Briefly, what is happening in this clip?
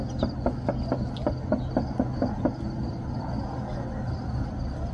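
A steady low machine hum.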